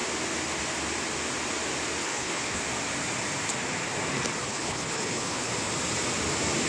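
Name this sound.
fan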